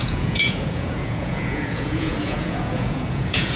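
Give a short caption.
Hand-eating sounds: fingers squeezing and mixing rice with a fried piece of food on a steel plate, soft and squishy, with two sharp clicks.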